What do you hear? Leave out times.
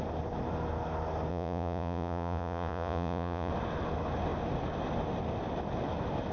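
Ram 2500 pickup truck engine running at a steady pitch under wind noise on the microphone.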